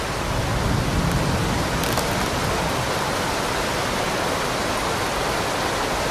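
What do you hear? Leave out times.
Heavy rain falling steadily, a dense, even hiss of downpour.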